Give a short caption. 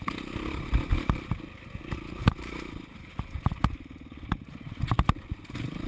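Off-road dirt bike engine revving up and easing off again and again as it is ridden hard along a rough trail.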